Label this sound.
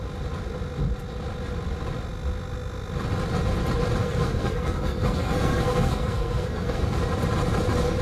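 wind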